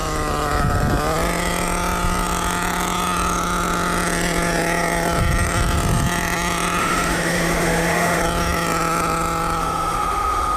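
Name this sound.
nitro engine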